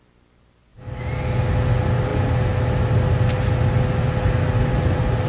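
A steady hum with hiss and a constant tone starts abruptly about half a second in, after faint hiss.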